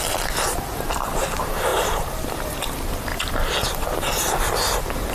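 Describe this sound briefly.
A person eating by hand: biting meat off a chicken bone and chewing, with many sharp, irregular wet mouth clicks.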